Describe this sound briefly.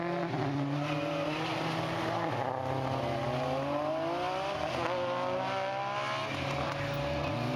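Ford Focus WRC's turbocharged four-cylinder rally engine being driven hard, its pitch climbing through the revs and dropping back again and again as it changes gear.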